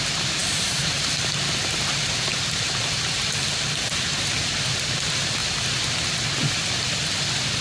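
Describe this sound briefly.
Steady rain falling on rocks and foliage: an even hiss, with a few sharp ticks scattered through it.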